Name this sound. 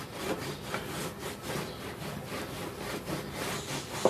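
rolling pin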